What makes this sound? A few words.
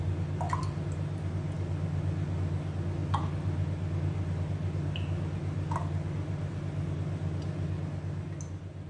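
spoon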